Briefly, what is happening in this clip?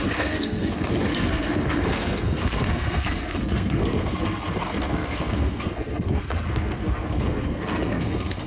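Wind buffeting the microphone of a moving mountain bike, over the steady rumble of its tyres rolling on the road, with scattered clicks and rattles from the bike.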